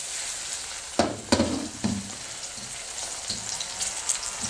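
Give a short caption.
Sliced onions and garlic sizzling in hot oil in a wok: a steady frying hiss full of small pops and crackles.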